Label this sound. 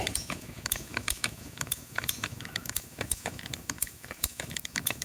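pipe cutter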